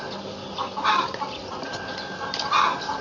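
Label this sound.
chicken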